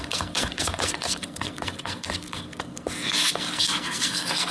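A spoon stirring a thick yogurt and protein-powder mix in a bowl: quick, irregular clicks and knocks against the bowl, busiest in the first two seconds, with some softer scraping later.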